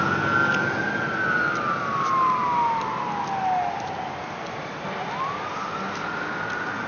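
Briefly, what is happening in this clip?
Fire department emergency vehicle siren on a slow wail.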